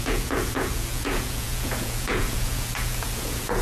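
Chalk writing on a chalkboard: about ten sharp, irregular taps and short strokes as an algebraic expression is written out.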